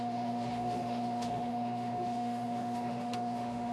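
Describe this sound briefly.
A steady hum of two constant tones, one low and one mid-pitched, with a few faint light taps over it, such as a foam brush dabbed on a paper towel.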